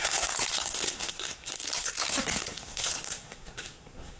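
Foil wrapper of a trading-card pack being torn open and crinkled by hand: a dense run of crackles that dies down about three seconds in.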